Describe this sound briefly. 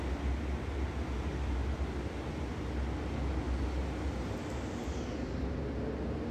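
A Daewoo diesel multiple unit approaching on a test run: a steady low rumble.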